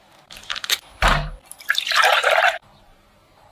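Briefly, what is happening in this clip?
Stainless-steel melon baller scraping and scooping wet melon flesh in a series of separate squelching strokes.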